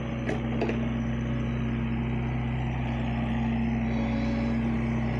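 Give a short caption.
Avant 640 compact loader's diesel engine running steadily under load as the machine carries a heavy log in its grapple.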